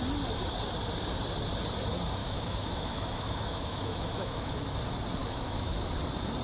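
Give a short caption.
Steady high-pitched drone of a cicada chorus, unbroken throughout, over a low steady rumble.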